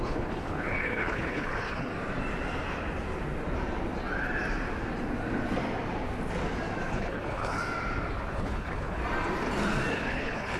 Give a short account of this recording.
The wonderful reverberant interior spaces of the Childrens Museum. Recorded with a Mix Pre 6 II with 2 Sennheiser MKH 8020s